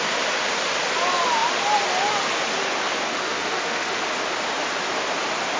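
River rapids rushing over boulders: a steady, even rush of water. Faint distant voices come through briefly between about one and two seconds in.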